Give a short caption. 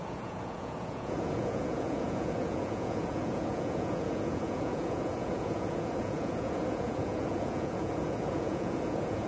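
Steady rushing noise of airflow and engines heard inside an aerial refuelling tanker at the boom operator's station.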